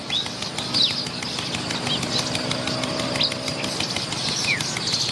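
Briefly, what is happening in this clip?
Spotted dove cooing.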